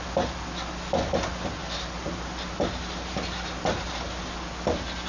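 Dry-erase marker writing on a whiteboard: irregular short taps and scrapes as symbols are written, roughly one or two a second, over a faint steady low hum.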